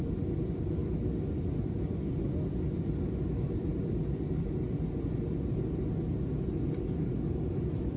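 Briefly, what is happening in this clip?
Steady jet airliner cabin noise in flight: an even, loud low rumble of the engines and rushing air, heard from inside the cabin at a window seat.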